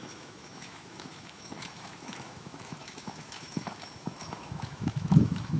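Hoofbeats of a 2009 gray Quarter Horse filly loping under saddle on soft arena dirt. The thuds are faint at first and grow louder and heavier from about four seconds in.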